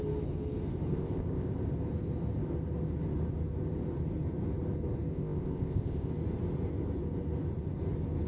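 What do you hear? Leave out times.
Cabin noise inside an Airbus A320neo on approach: a steady roar of airflow and engines with a humming engine tone.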